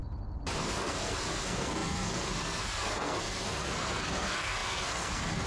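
Pressure washer spraying, a steady hiss of the high-pressure water jet that starts abruptly about half a second in.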